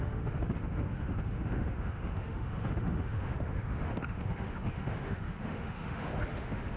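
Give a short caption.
Loud, steady wind buffeting the microphone of a camera on a road racing bike riding at speed.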